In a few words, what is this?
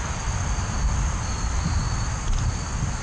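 cricket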